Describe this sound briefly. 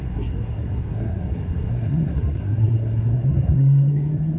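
Low engine and road rumble heard from inside a moving bus.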